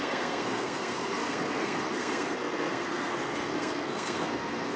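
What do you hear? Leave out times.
Freight cars of a manifest train rolling past at close range: a steady rolling noise of steel wheels on rail.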